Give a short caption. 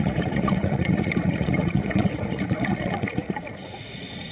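Scuba diver breathing through a regulator underwater.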